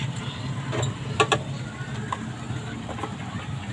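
A utensil clicking against a square copper-coloured pan as the curry in it is stirred, a few sharp taps with the loudest pair about one and a half seconds in, over a steady low hum.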